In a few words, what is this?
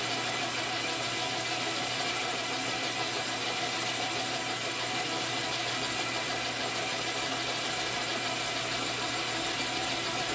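lathe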